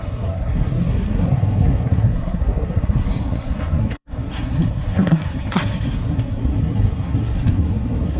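An engine running steadily, with a brief drop-out a little over three and a half seconds in and two short sharp squeaks soon after.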